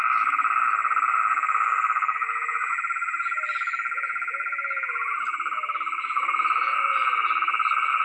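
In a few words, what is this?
frogs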